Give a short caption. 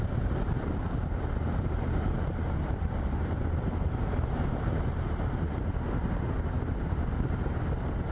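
Yamaha XT 660Z Ténéré's single-cylinder engine running steadily at highway cruising speed, with wind rushing over the microphone.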